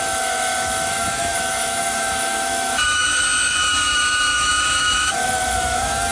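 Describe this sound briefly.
A DJI Avata FPV drone hovering, its ducted propellers giving a loud, high whine. It cuts abruptly back and forth with a DJI Avata 2 hovering, which gives a noticeably quieter, lower-pitched whine.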